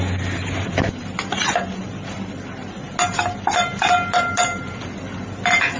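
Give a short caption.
Stainless-steel bowls clinking: a small steel bowl knocks against the rim of a larger one as flour is tapped out of it. A few light knocks come first.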